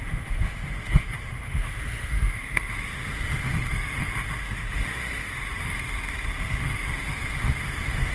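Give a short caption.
Low, steady wind and road rumble on the camera microphone of a Honda CBR250R motorcycle under way, with the bike's single-cylinder engine running underneath it.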